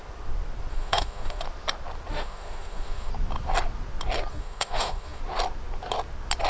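Small aluminium moka pot being handled and screwed together: a run of sharp metallic clicks and short scrapes starting about a second in, over a steady low rumble.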